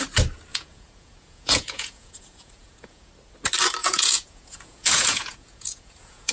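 Hard plastic clicks and taps as clear acrylic stamps on an acrylic block are handled and set down. A StazOn ink pad is dabbed onto the stamps in a quick run of taps a little after three and a half seconds in.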